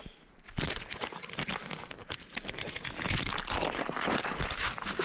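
Footsteps crunching through deep snow, with crackling rustle close to the microphone. The crunching grows louder about three seconds in.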